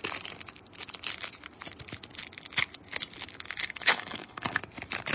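Foil wrapper of a Pokémon booster pack crinkling and being torn open by hand: a run of sharp, irregular crackles, the loudest about three and a half seconds in.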